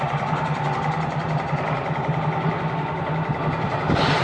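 Small electric pump humming steadily, drawing water out of the boat hull through hoses into a sealed glass jar. A short hiss comes about four seconds in.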